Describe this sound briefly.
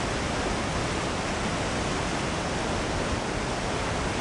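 Steady rushing of the flood-swollen Iguazu River pouring over its falls and churning through rapids, a constant even noise that doesn't let up.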